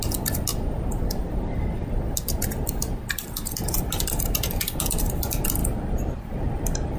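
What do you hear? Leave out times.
Computer keyboard typing and mouse clicks.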